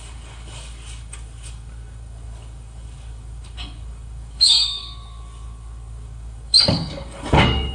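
Three sharp metal-on-metal clanks, each with a short ring: one about halfway through, then two close together near the end. The source is the Ford 6.7 PowerStroke's steel exhaust flange and diesel particulate filter being worked off their studs.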